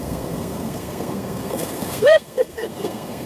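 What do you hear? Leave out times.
Sea water washing and sloshing close around the camera in shallow breaking surf.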